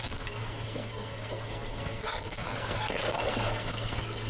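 Water trickling and lapping against a boat's hull, with scattered light clicks and a steady low hum underneath.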